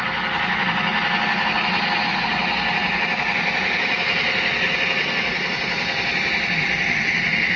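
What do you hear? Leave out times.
HO scale model freight train, led by Minneapolis & St. Louis F-unit diesel models, running past: a steady mechanical whir of the locomotive motors and gearing with the wheels rolling on the track.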